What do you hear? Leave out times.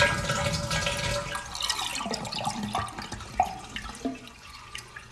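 Toilet tank draining through its open flush valve with the water supply shut off.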